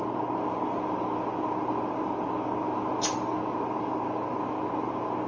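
Steady background hum of a small room, with one short, sharp click a little past halfway.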